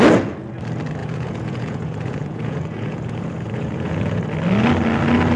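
A quick whoosh, then an engine running steadily and revving up briefly near the end.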